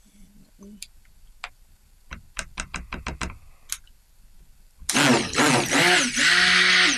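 Stick blender mixing lye water into soap oils in a plastic jug: its motor is switched on and off in short bursts, whining up in pitch at each start and down at each stop, then runs steadily from about two-thirds of the way in. Before it starts, a run of light clicks and knocks.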